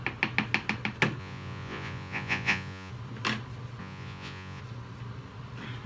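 A utensil knocking against a plastic mixing bucket of soap batter: a quick run of about seven light taps in under a second, then three more a second later and a single one after that, over a low steady hum.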